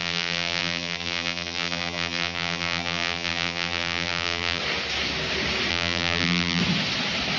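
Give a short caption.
Heavy rain falling steadily in a constant hiss. Underneath, the engines and tyres of passing motorbikes and vehicles rumble through the water on the road.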